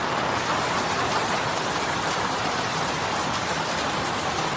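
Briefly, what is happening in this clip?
Hail pelting the ground and surrounding surfaces in a heavy hailstorm: a dense, steady hiss of countless small impacts.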